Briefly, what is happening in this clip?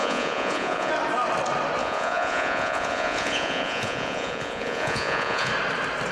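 Futsal match in an indoor sports hall: players' voices and shouts echoing, with the ball thudding off feet and the hard court now and then.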